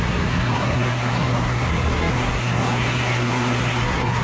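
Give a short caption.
A steady low engine drone.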